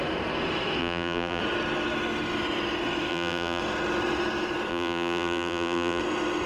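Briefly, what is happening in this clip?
Steady din of radio-controlled model trucks' engine sound modules over crowd chatter, with several held tones running throughout.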